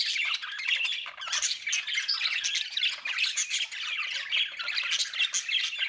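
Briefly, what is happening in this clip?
Several budgerigars chirping and singing together without a pause.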